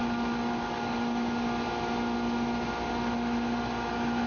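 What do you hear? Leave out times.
Industrial air compressor running loaded at about 123 psi.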